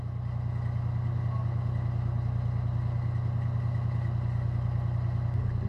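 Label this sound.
engine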